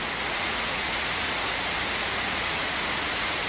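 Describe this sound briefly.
Steady hiss of the recording's noise floor.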